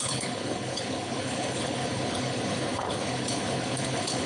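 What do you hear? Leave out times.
Dishes and a glass bowl clinking at a kitchen sink, with scattered sharp clinks.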